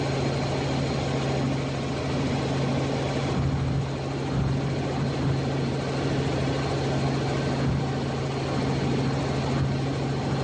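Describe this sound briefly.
Light helicopter in steady cruise flight, heard from inside the cockpit: a constant low hum from the rotor and engine over an even rushing noise.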